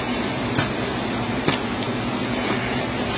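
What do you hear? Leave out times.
Plastic wrapping crinkling and tearing as it is sliced open with a razor knife, with a few sharp crackles.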